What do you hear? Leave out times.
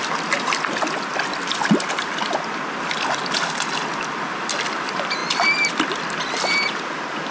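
River water flowing steadily with irregular small splashes and clicks.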